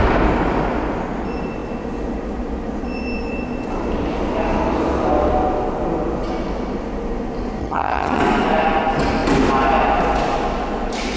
Aalst, België - Aalst station
An unpleasant atmosphere in the waiting room, with a lot of reverberation. Then on the platforms, two trains pass, one to Jette and the other towards Gent. At the end of the recording, the door closes again and ends this sound.
Aalst, Belgium